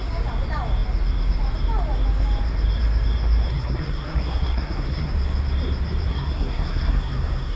268台灣宜蘭縣五結鄉二結村 - in front of the station
In front of the Station, Small village, Birds, Traffic Sound, Trains traveling through
Sony PCM D50+ Soundman OKM II